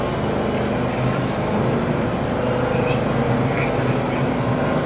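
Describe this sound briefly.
New York City Subway G train pulling slowly into an underground station, its wheels and motors running with a steady rumble and a few held tones.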